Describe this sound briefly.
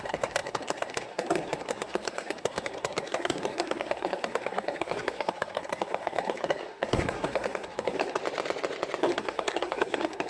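Sanseverese firework battery.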